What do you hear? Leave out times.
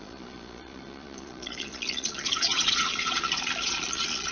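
Water poured from a plastic pitcher into a glass measuring cup, trickling faintly.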